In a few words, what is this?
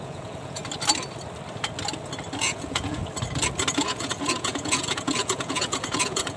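pouring water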